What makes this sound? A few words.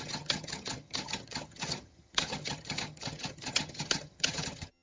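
typewriter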